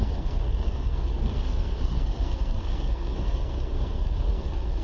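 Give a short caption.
Car cabin while driving in heavy rain: steady low engine and tyre rumble on the wet road, with rain hissing on the windshield.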